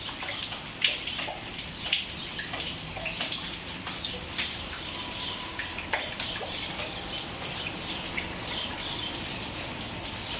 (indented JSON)
{
  "title": "Heinrichstr. - THE FIRST SNOW FLAKES 2021 (3D Binaural)",
  "date": "2021-12-02 15:07:00",
  "description": "\"The First Snow Flakes 2021\"\nIt was a kind of Wet-Snow falling outside in front of the main entrance. I recorded everything in Ambisonics format, which in post I converted in 3D Binaural Sound. Distant ambulance car passing by and birds on the parking place are heard as well.",
  "latitude": "52.10",
  "longitude": "9.37",
  "altitude": "69",
  "timezone": "Europe/Berlin"
}